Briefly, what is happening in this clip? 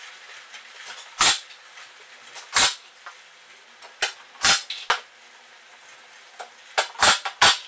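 Intermittent sharp clacks and knocks, about a dozen of them spread irregularly, from tools and clamps being handled on MDF boards during woodworking, with no steady drill motor running.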